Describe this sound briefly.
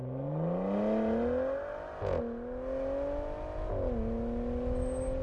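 Car engine holding a steady note.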